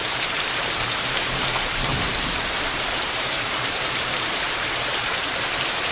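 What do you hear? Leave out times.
Heavy rain pouring steadily, a dense even hiss of drops.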